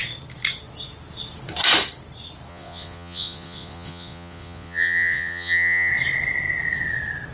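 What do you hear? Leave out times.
Sharp, irregular clicks of a lighter being struck again and again while marking the fold points on organza ribbon, about a dozen loud ones, with faint bird chirps behind.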